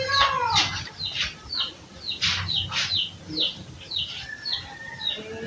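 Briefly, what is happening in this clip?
Ballpoint pen scratching on lined paper as capital letters and numbers are written by hand: a quick, irregular run of short scratches, one for each stroke of the pen.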